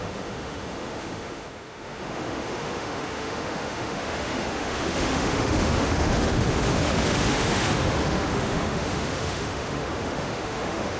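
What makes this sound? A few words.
ocean waves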